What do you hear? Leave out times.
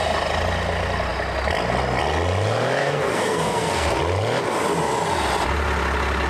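Cummins diesel in a first-generation Dodge Ram pickup, revving hard and dropping back again and again, its pitch rising and falling about a dozen times as the truck drives through mud.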